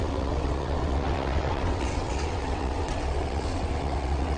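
Steady low outdoor rumble with a faint constant hum, unchanging throughout.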